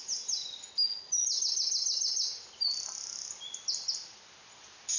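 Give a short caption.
A small bird chirping in quick repeated high notes.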